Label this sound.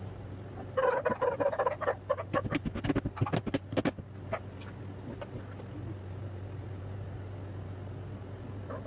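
cabinet panels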